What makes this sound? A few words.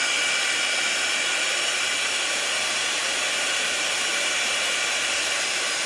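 heat gun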